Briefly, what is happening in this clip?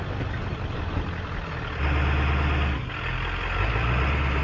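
1996 Ford F350's 7.3 L Powerstroke turbo-diesel V8 running as the truck rolls down a dirt road, with tyre noise on the dirt. The sound is fairly steady throughout.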